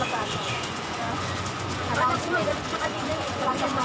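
Indistinct chatter of several people talking, with a steady crackling background noise underneath.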